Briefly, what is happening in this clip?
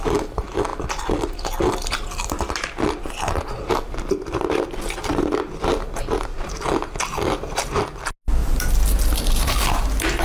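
Close-miked biting and crunching of hard coloured ice, dense irregular crunches with chewing between bites.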